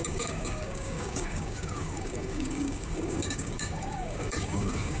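A steady sizzle from the chicken masala in the pot, with about five sharp clinks of a utensil against the aluminium pot: two near the start and three in the second half.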